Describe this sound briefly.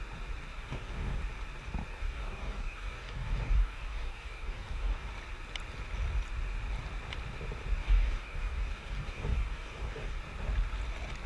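Kayak being paddled on a river: an uneven low rumble of wind on the microphone over a steady rush of water, with a few light knocks and splashes now and then.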